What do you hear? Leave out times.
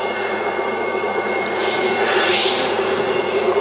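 Electric potter's wheel running with wet clay spinning under the potter's hands, a steady rubbing hiss over the low hum of the wheel.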